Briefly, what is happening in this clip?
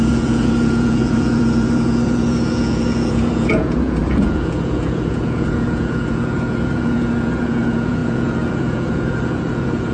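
Truck's 6.7 Cummins diesel running at a raised PTO idle, driving the hydraulics of an Altec bucket boom as it is worked.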